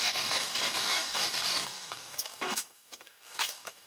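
Citroën Ami 8's starter motor cranking its air-cooled flat-twin engine, with the choke on, for about two and a half seconds without the engine catching. This car is an extremely slow starter. The cranking stops suddenly, followed by two sharp clicks.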